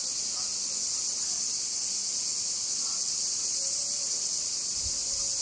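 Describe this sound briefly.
Chorus of cicadas buzzing, a steady high drone that never lets up.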